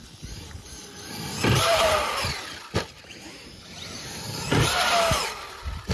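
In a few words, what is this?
RC truck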